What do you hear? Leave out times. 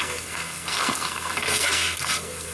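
Metal grill tongs clacking against the grill grate and an aluminum sheet pan, a handful of sharp clicks as a bacon-wrapped turkey bite is lifted onto the pan, over the sizzle of the grill and a low steady hum.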